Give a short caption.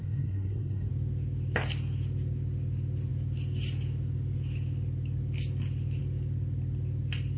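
Steady low background hum, with a few faint clicks and taps from small tools and paint being handled.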